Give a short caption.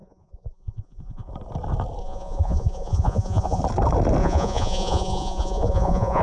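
Lake water heard with the microphone held underwater: a muffled low rumble of moving water with many scattered small clicks and knocks.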